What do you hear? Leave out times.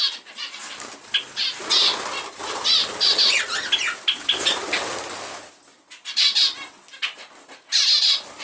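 A mixed aviary flock of budgerigars and finches chattering continuously: rapid warbling and chirping in bouts with short pauses, with occasional wing flutters.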